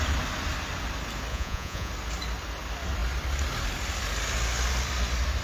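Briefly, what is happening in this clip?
Street traffic noise: cars moving along the road, with a steady low rumble underneath.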